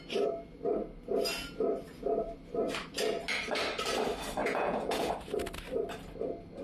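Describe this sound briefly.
Stainless steel pots, lids and a wire dish basket clanking and clinking as a toddler handles them.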